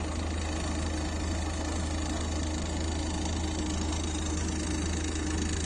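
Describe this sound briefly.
Sewage vacuum tanker truck's engine running at a steady idle, a constant low hum.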